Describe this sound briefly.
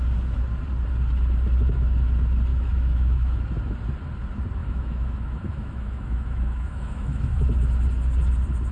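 Car driving along a street, heard from inside the cabin.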